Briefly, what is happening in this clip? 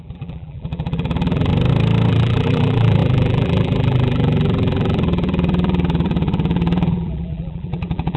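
A vehicle engine running close by and being revved up and down, loudest in two long stretches with a dip between them.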